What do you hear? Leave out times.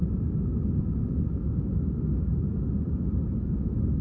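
Steady low rumble of an Airbus A321-231's IAE V2500 engines heard inside the passenger cabin, with faint steady whining tones above it.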